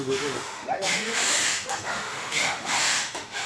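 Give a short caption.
Handling noise from a phone's microphone rubbing against cloth or a hand as it is carried.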